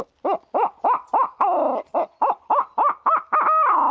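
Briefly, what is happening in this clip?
A mouth-blown owl hooter locator call imitating a barred owl, blown in a rapid run of about a dozen hoots that ends on a longer drawn-out note, meant to make turkeys shock-gobble.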